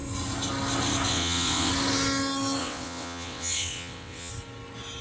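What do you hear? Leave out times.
Five-axis CNC router spindle cutting a large plastic part. A steady whine runs under a loud, hissing cutting noise that comes and goes in surges as the tool engages.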